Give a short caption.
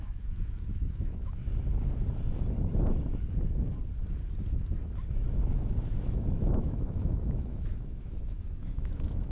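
Wind rumbling on the camera microphone outdoors, with footsteps scuffing in loose sand and a couple of louder thumps early on.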